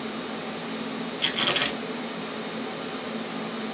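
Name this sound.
TIG welder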